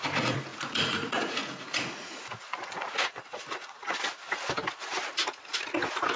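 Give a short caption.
Metal hand tools working loose the joint between a turned wooden leg and the rocker of an old rocking chair: an irregular run of scrapes, clicks and sharp knocks of steel on wood and old fasteners.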